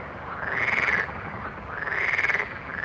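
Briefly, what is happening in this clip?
A string of separate animal clips.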